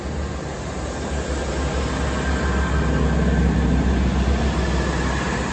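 Chiltern Railways Class 165 diesel multiple unit pulling out of the station, its underfloor diesel engines giving a deep rumble as the carriages pass. The rumble swells to its loudest about three and a half seconds in, with a faint whine above it.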